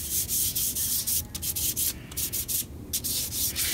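Fingertips rubbing chalk pastel across paper to blend it: a faint run of uneven swishing strokes.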